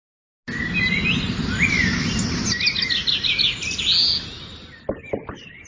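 Birds chirping and trilling over a steady background hiss, starting suddenly about half a second in and fading out near the end, followed by a few faint clicks.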